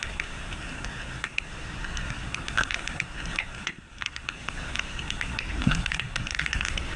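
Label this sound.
rain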